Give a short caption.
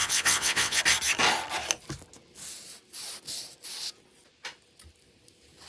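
Sanding.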